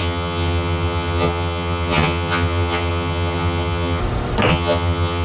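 A handful of small, sharp metallic clicks and taps as a small tool and parts are worked on a chainsaw carburetor body, with two louder clicks about two seconds in and again about four and a half seconds in.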